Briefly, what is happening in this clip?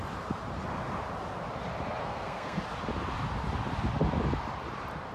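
Steady outdoor hum of distant road traffic.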